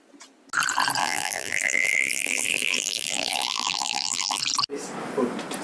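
Water being poured, splashing with a pitch that rises as it goes. It starts about a second in and stops suddenly about five seconds in, leaving a quieter steady background.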